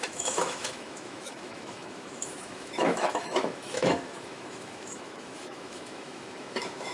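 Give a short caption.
Hands scooping and packing dry, crumbly bath bomb mixture into a plastic mold half over a stainless steel mixing bowl: soft rustling and scraping.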